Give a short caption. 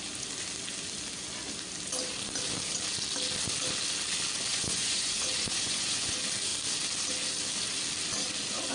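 Chilli and ginger frying quietly in oil in a kadai.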